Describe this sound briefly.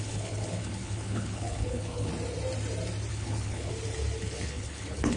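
Rice and dal sizzling softly and steadily in a metal pot as pre-fried vegetable pieces are tipped in from a steel bowl.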